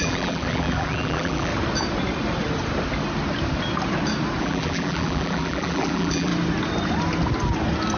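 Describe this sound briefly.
Outdoor waterside ambience.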